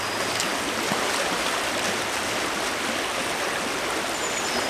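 Brook running high over a riffle: a steady, even rush of water.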